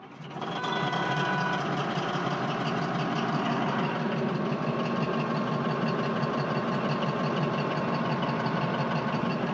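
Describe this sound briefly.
Caterpillar D11 bulldozer's diesel engine being started cold.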